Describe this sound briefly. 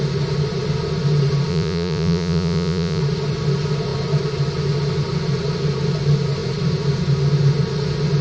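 Steady low hum with a constant rush of moving water, from the water circulation of a fish-farming tank.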